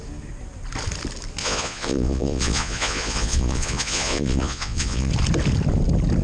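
Water splashing as a hooked largemouth bass thrashes at the surface beside a kayak during the fight, louder from about two seconds in, with three sharp splashes or knocks.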